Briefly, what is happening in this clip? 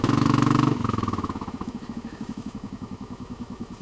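Royal Enfield Classic 500's single-cylinder engine running while the bike is ridden.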